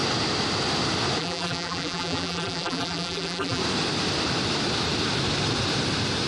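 Sea waves breaking onto a sandy beach and washing against rocks: a steady rush of surf and foaming white water.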